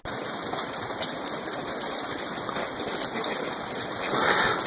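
Steady light rain pattering, with scattered individual drops ticking. A single sharp click comes near the end.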